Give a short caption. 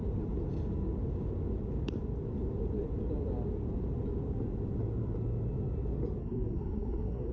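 Steady, loud low rumble of wind buffeting the camera's microphone.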